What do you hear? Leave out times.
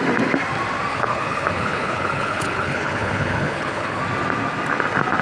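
Electric train's traction motors whining, the pitch climbing slowly as it accelerates.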